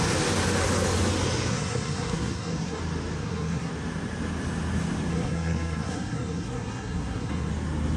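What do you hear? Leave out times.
East Midlands Railway Class 222 Meridian diesel multiple unit departing along the platform, its underfloor diesel engines running with a steady low drone.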